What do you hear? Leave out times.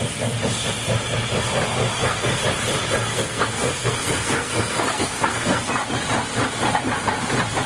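East Broad Top No. 15, a narrow-gauge 2-8-2 Mikado steam locomotive, sounds its chime whistle in long blasts with a very short toot before the last and longest one, the long-long-short-long grade-crossing signal. After the whistle stops, the locomotive passes close by with its exhaust chuffing and steam hissing.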